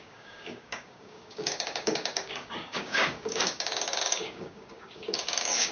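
Hand ratchet wrench clicking in three short runs of rapid clicks: about one and a half seconds in, about three and a half seconds in, and near the end.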